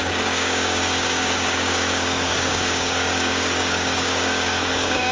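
Small speedboat's engine running steadily under way, with a constant rush of wind and water over it.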